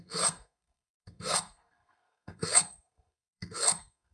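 Knife blade drawn through the slot of a Smith's mini knife sharpener: four scraping strokes, about one a second, each pull a short rasp of the edge against the sharpening rods.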